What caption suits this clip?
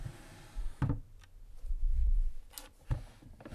Sound effects > Objects / House appliances
Wooden Drawer 12
open, wooden